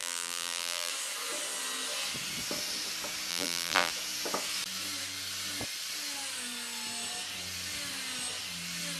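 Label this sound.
angle grinder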